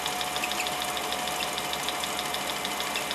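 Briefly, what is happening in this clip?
Small metal clicks and knocks as a six-jaw chuck is fitted onto the spindle of an Atlas 618 bench lathe.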